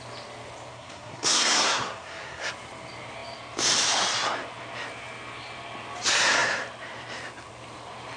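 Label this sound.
breathing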